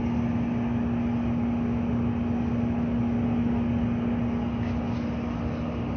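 Steady room hum: a constant low tone over an even hiss, unchanging throughout.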